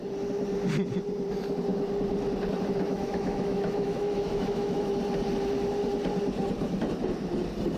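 Razor Crazy Cart electric drift kart driving at steady speed: the electric motor gives a steady whine over the rumble of its small wheels rolling across a tile floor.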